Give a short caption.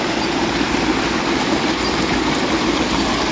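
Water running steadily down a small rock-lined stream, splashing over the stones in a continuous rush.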